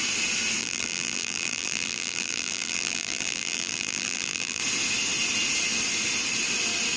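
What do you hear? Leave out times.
Large wheeled band saw running and sawing lengthwise through a log: a loud, steady hiss of the blade in the wood, with steady high tones from the running machine over it.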